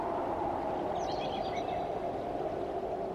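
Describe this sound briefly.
Soft, wind-like whooshing ambience that slowly dips and swells.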